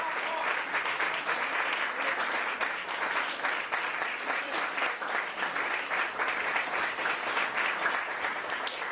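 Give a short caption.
Audience applauding: a steady, dense clapping.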